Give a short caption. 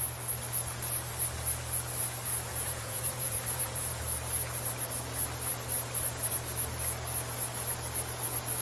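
Crickets chirping in a fast, even, high-pitched pulse, over a low steady hum.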